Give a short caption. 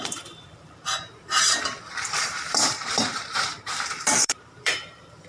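A perforated stainless steel ladle stirring dry red chillies and curry leaves in a stainless steel kadai, scraping and clinking against the pan in irregular strokes.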